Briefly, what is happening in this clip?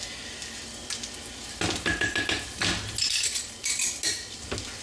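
Melted butter and flour sizzling faintly in a stainless steel saucepan as a roux is started, while a metal whisk clinks against the pan several times.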